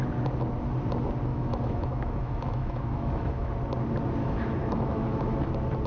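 Steady riding noise from an electric bike under way: a low rumble and hum, with faint irregular ticks.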